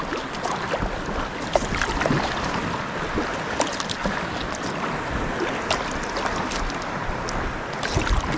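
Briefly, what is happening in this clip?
Water splashing and lapping against a folding sea kayak as it is paddled, with small scattered splashes and wind buffeting the microphone in low rumbles now and then.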